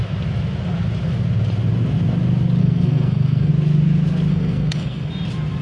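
A motor vehicle engine running steadily with a low, even rumble, with one sharp click about four and a half seconds in.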